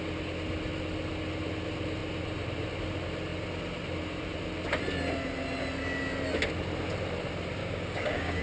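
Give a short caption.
Ford F-250's 6.8-litre V10 idling steadily.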